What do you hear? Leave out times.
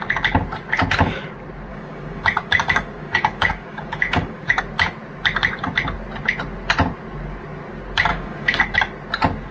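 Typing on an Oric home computer's keyboard.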